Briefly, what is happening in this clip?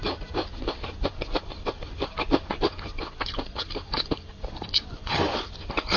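A person chewing and biting into food close to a clip-on microphone: a dense, unbroken run of small clicks and crunches.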